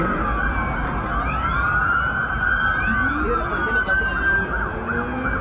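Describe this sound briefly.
Many police sirens wailing at once, their rising and falling tones overlapping, over a steady low rumble.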